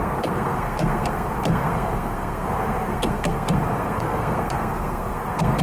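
Rocker-style three-way wall switches being flipped back and forth, giving about half a dozen faint, sharp clicks at irregular intervals as the light is switched off and on to test the circuit.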